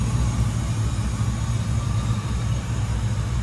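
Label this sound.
truck engine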